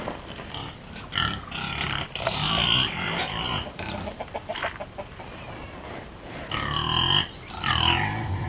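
Pigs grunting and squealing in two bouts, the second about six and a half seconds in.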